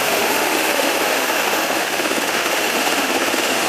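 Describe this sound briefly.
MH-60 Seahawk helicopter hovering, its rotor and turbine giving a steady noise.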